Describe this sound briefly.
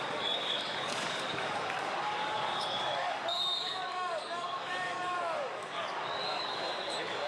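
Din of a large indoor hall with several volleyball courts in play: many voices calling and shouting, volleyballs being struck and bouncing, and several high, steady whistle blasts.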